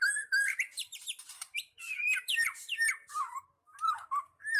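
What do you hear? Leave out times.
Bornean white-rumped shama (murai batu) singing loudly: a rapid, unbroken run of varied whistles with rising and falling slurs, mixed with harsh chattering and clicking notes.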